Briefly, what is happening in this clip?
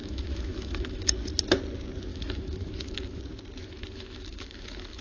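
Bicycle riding on a paved road: steady wind rumble on the microphone and tyre hum on the asphalt.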